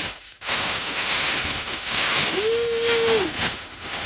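Tissue and packing paper rustling and crinkling as a wrapped bag is unwrapped and lifted out of a cardboard box. A short steady tone, like a hummed note, comes in about three seconds in.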